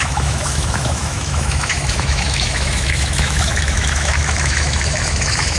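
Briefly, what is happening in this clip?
Water trickling and splashing in a garden fountain, over a low steady hum.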